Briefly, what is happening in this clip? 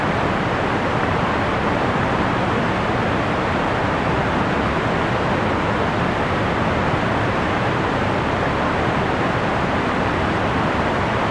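Steady rush of water churning into an Erie Canal lock chamber as it fills.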